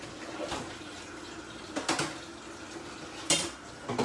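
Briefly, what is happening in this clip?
Pots, dishes and cutlery clinking and knocking against each other in irregular strokes.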